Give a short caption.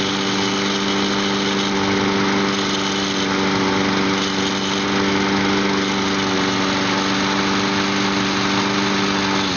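Yard Man self-propelled mulching mower's small gas engine running at a steady speed.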